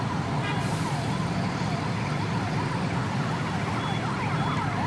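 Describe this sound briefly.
A siren warbling quickly up and down over road traffic.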